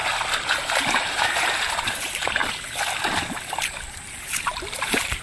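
Shallow muddy water sloshing and splashing as a bamboo-framed push net is shoved through it by a person wading, with irregular small splashes from the steps.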